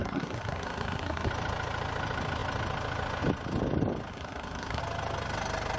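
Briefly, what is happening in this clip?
The New Holland 6640 tractor's four-cylinder diesel engine running steadily, with several sharp knocks and thumps along the way.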